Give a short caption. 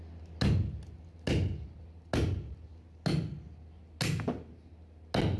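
Heavy cleaver (toka) chopping through a cow's trotter on a wooden stump block.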